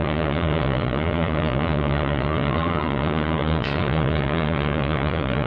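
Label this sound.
background noise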